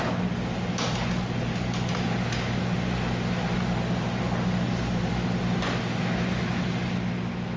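Steady low hum of a laundry machine running, with a few sharp knocks and clicks scattered through it.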